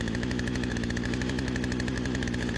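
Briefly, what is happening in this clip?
A Poulan chainsaw's small two-stroke engine runs off choke and warms up just after a cold start on a newly fitted carburetor.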